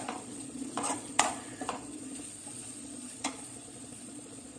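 Steel spoon scraping and tapping against a metal kadhai as ground spices are stirred and roasted in frying onion paste, over a faint sizzle. The strokes stop about two seconds in, with one more tap at about three and a half seconds.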